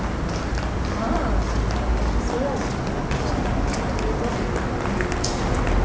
Tkalski prehod, Gosposka ulica, Maribor, Slovenia - corners for one minute
one minute for this corner: Tkalski prehod and Gosposka ulica